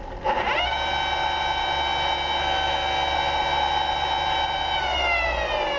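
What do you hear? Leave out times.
Top fuel dragster fuel pump running on a flow-test rig, a high whine.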